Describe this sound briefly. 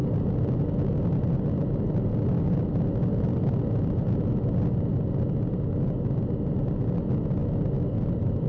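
Corvette Z06's V8 holding a steady drone at top speed, about 318 km/h, mixed with heavy wind and tyre noise heard inside the cabin.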